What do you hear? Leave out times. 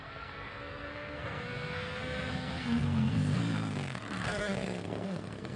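Toyota GR Yaris Rally1 rally car driven hard on a test stage, its engine revs climbing and dropping sharply again and again through the gear changes as it approaches and passes, with tyre noise.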